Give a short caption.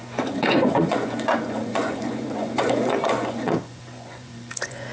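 Electric sewing machine stitching through two layers of cotton fabric: a few separate clicks first.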